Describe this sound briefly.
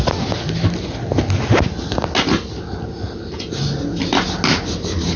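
Crayon scribbling on paper as a child colours in circles on a worksheet: rapid back-and-forth rubbing strokes.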